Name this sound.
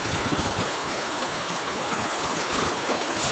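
ocean waves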